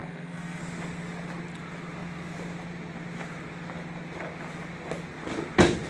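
Steady low hum with faint scuffing of judo grapplers moving on a mat, a couple of light knocks about five seconds in, then one sharp thud near the end as a body hits the mat.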